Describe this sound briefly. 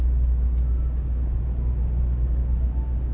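Steady low rumble of city street traffic, with passing vehicles.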